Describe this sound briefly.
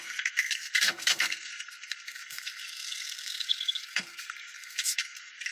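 Nail gun shooting brad nails through thin wooden strips into a plywood cabinet side, in quick runs of sharp clicks.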